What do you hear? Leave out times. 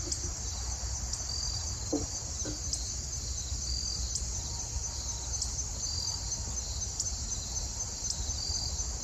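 Insects trilling in a steady high chorus.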